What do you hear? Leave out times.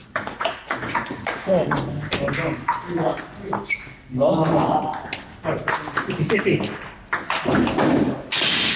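Table tennis ball hit back and forth in rallies: quick, irregular sharp clicks of the ball off the bats and the table top, with voices talking in the background.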